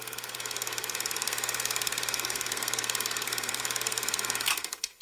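Movie projector running: a fast, even clatter over a steady hum. There is a sharp click near the end, then the sound cuts off.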